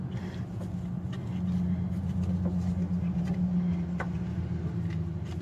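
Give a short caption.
A motor vehicle engine running with a steady low hum.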